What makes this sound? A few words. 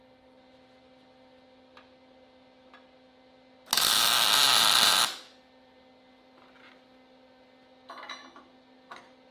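welder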